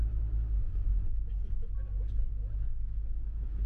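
Steady low rumble of a double-decker bus's engine and running gear, heard from inside on the upper deck.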